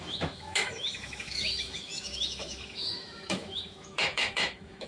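Small birds chirping, with a metal spoon knocking against a metal kadhai as a gravy is stirred; three sharp clinks in quick succession about four seconds in are the loudest.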